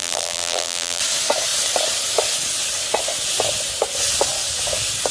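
Wooden spatula stirring shallots and tomato pieces in a metal pan, knocking against the pan about twice a second over a steady sizzle of frying in oil.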